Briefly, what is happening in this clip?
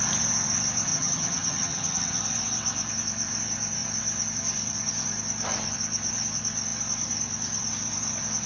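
A cricket trilling steadily and high, with a steady low hum underneath.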